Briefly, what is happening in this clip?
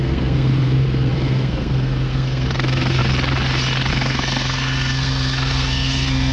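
Westland 30 helicopter running close by at lift-off power: a loud, steady low rotor drone with a faint high turbine whine above it, as it rises off the ground into a low hover.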